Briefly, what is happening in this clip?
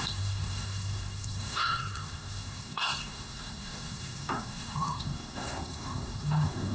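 Mashed sweet potato patties frying in shallow oil in a nonstick pan.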